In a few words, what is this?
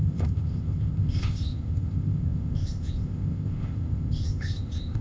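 bird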